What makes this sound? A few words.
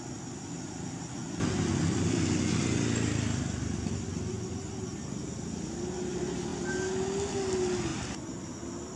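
road traffic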